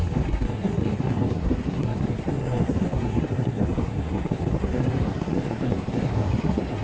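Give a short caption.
Steady, loud rush of wind over the microphone, mixed with road and engine noise, from a motorcycle cruising at highway speed.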